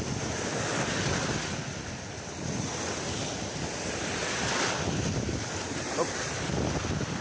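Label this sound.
ocean waves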